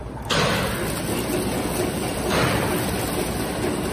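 Automatic biscuit packing machine running among factory machinery: a steady mechanical noise with a hissing surge that starts suddenly about every two seconds and fades.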